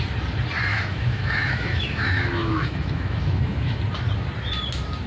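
Crows cawing: a few harsh caws in the first half, with small birds chirping faintly and a steady low rumble underneath.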